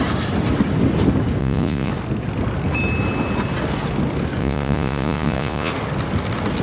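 Steady low outdoor rumble with no distinct events, the kind left by wind on the microphone or a distant motor. A thin high tone sounds for about a second, two and a half seconds in.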